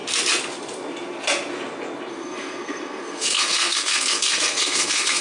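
Hand-twisted salt grinder being turned, a rapid, even run of crisp grinding clicks that starts about three seconds in. Two light clinks of kitchenware come earlier.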